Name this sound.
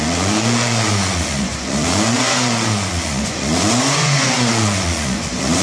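car engine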